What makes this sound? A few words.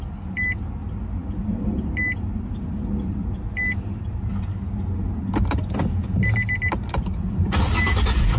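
car warning chime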